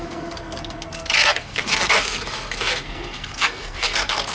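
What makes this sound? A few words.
rustling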